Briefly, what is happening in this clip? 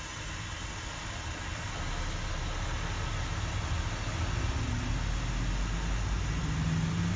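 Mercedes-Benz truck's diesel engine, heard from inside the cab while driving.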